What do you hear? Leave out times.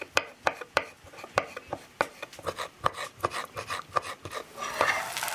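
A kitchen knife chopping cooked pork liver on a wooden cutting board in quick, uneven strikes.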